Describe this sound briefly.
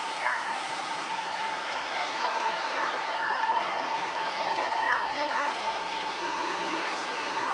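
Taiwan Railways EMU700 electric multiple unit pulling out of a station and running past along the platform.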